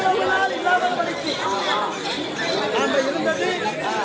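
Several voices talking over one another throughout.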